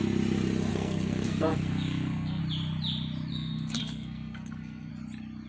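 A bird calling in quick runs of short falling notes, about three or four a second, at the start and again from about one and a half to three and a half seconds in, over a steady low hum.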